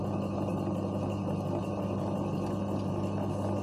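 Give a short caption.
Steady low electric hum of the embroidery sewing machine's motor running idle, not stitching, with a few faint ticks.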